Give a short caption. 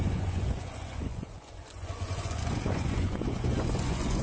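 Motorcycle engine running while the bike rides along, under heavy low wind rumble on the microphone.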